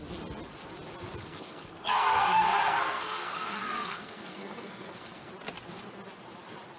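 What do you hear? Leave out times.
Flies buzzing.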